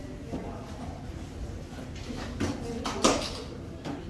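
Low, steady rumble of a large hall with a few short knocks, the loudest just past three seconds in.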